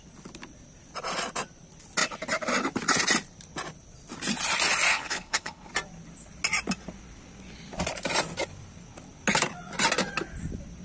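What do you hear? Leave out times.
Pieces of a DS-308 camping cookware set being handled and set down on a table: scattered clicks and knocks of light plastic bowls and aluminium pots and lids.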